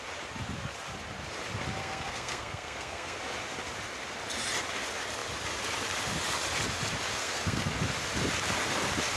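Steady rushing noise of wind on the microphone mixed with the hubbub of a large crowd, growing a little louder about halfway through.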